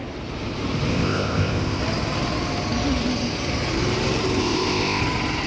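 An amusement park ride running: a steady rumbling noise that grows louder about half a second in.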